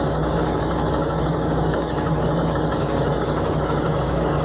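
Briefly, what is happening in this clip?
Crawler-mounted anchor drilling rig running steadily, its engine and hydraulics driving the cased drilling without a break.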